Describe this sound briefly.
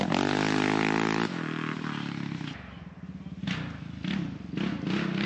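Yamaha Raptor 700 sport quad's single-cylinder engine being ridden hard. It revs up and drops back again and again as the throttle is worked.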